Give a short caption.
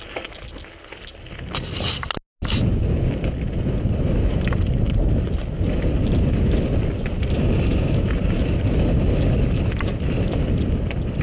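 Mountain bike descending a loose gravel track, heard from a GoPro on the bike: wind on the microphone and tyres rolling over loose stones.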